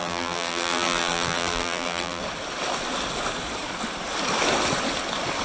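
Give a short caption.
Small lake waves washing and lapping on the shore.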